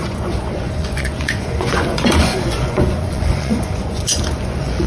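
Gloved hands handling tape and supplies on an exam table: soft rustling with a few sharp clicks, the clearest about four seconds in.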